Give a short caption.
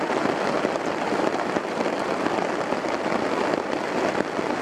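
Steady rain falling on a flysheet tarp shelter, a dense, even patter that does not let up.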